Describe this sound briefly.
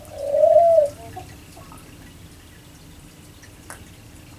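A bird cooing in the room.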